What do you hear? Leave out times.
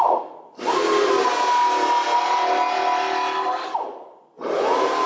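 3M air-powered file belt sander grinding a taper into a plastic bumper cover for an adhesive repair: a steady whine with air hiss.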